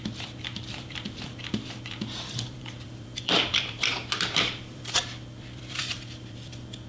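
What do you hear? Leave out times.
Hot glue being laid on cardstock and the piece pressed down by hand: light clicks and paper rustles throughout.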